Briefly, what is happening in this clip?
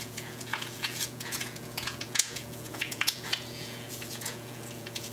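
Foil face-mask sachet crinkling and crackling as it is squeezed out, with soft squishes and a few sharp clicks of a chopstick on the bowl. A steady low hum runs underneath.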